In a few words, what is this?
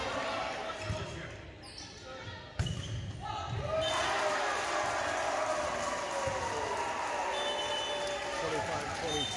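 volleyball game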